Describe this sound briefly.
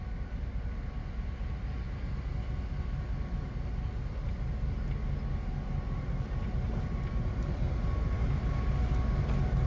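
C&O 5833, an EMD GP7 diesel locomotive, passing slowly with a train of passenger coaches.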